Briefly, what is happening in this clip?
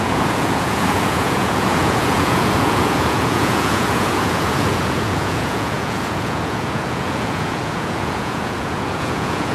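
Rough Sea of Japan surf breaking over and around rocks on a rocky shore: a continuous churning wash of whitewater that slowly swells and eases as the sets come in.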